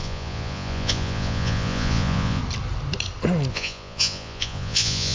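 Close-up eating sounds of spicy instant noodles: chewing and slurping, with several sharp clicks of a fork and spoon on a plate. A brief falling vocal hum comes about three seconds in.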